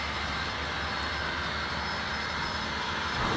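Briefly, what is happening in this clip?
Narrow-gauge steam locomotive No. 487 standing at rest, giving off a steady hiss over a low hum.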